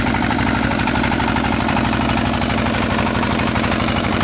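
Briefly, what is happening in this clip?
Inboard engine of a small wooden passenger boat running steadily, an even, fast chugging at constant speed.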